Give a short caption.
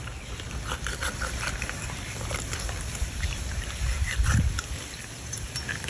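Wet squelching and small clicks as hands pull at the innards of a freshly opened hybrid giant catfish.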